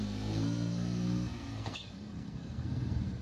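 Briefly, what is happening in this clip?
Honda Little Cub's small single-cylinder engine revving with rising pitch as it pulls away.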